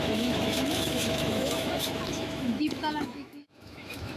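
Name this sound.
voices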